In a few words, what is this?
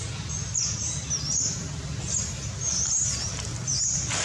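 bird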